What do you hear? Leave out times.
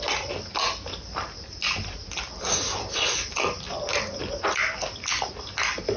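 A person biting and chewing fried chicken with the mouth close to the microphone.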